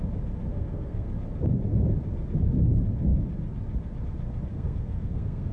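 Deep, uneven rumble of a thunderstorm, swelling several times between about two and three and a half seconds in.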